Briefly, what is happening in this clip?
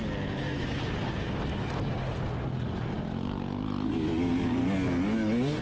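Husqvarna enduro motorcycle engine under hard throttle on a dirt trail, its pitch repeatedly climbing and dropping back as the rider accelerates and shifts, with steadier stretches in between.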